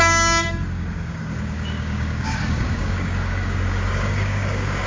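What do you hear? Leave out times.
Diesel engine of a wheeled mobile crane running steadily under load as it lifts a harvester.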